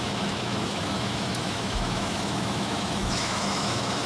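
Hot oil sizzling steadily around balls of dough batter deep-frying in a pan. About three seconds in the sizzle grows louder and brighter as a fresh spoonful of batter goes into the oil.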